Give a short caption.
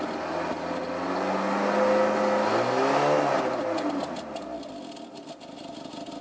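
VW Golf Mk2's 1.3-litre four-cylinder petrol engine breathing through a TA Technix EvoG2 60 mm aftermarket muffler, idling and revved several times.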